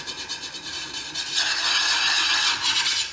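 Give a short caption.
A homemade dishwasher tablet being scrubbed hard against the burnt-on grease inside an old metal pot, a coarse, rapid rasping rub of an abrasive block on metal.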